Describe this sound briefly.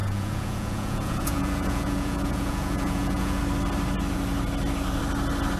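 Cold start of a 1991 Ford Explorer's 4.0 L OHV Cologne V6 in about 10-degree cold, heard from the driver's seat.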